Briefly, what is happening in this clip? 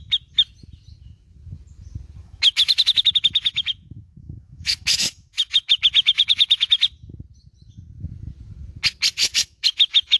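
Grey-cheeked bulbul (cucak jenggot) giving about nine bursts of rapid chattering notes.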